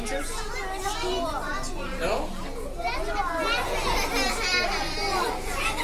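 A crowd of young children talking and calling out at once, many overlapping voices in a steady hubbub.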